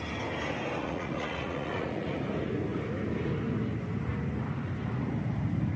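Twin-engine business jet's turbofan engines at takeoff thrust as it climbs away: a steady jet roar with a high whine slowly falling in pitch, the low rumble growing a little louder toward the end.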